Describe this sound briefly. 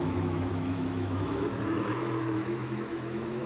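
Monster truck's supercharged V8 engine running loud and revving.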